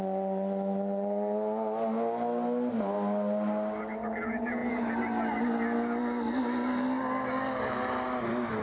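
Peugeot 106 rally car's four-cylinder engine running hard at high revs, its pitch edging up in each gear. There is an upshift about two and a half seconds in and another near the end.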